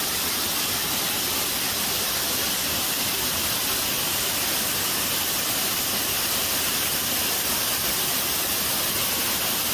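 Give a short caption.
Mountain waterfall pouring over rock ledges: a loud, steady rush of falling water.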